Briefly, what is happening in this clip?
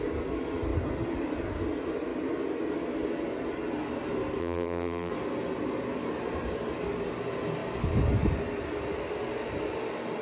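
A few light knocks and clicks.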